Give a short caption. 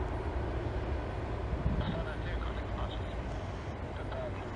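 Boeing 777-200ER's Rolls-Royce Trent 892 turbofans running at low thrust as the jet taxis and turns onto the runway, a steady rumble with wind on the microphone.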